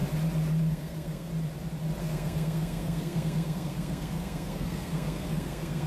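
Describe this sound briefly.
Low, steady drone and hum heard from inside a car's cabin as it creeps across a ferry's car deck, with the car's own engine and tyres under the ship's machinery and ventilation hiss.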